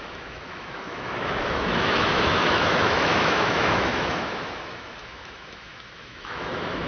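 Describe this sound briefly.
Ocean surf.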